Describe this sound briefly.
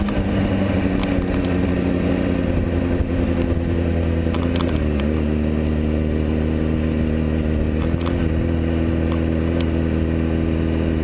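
Sport motorcycle engine running at low revs as the bike rolls slowly, its pitch steady.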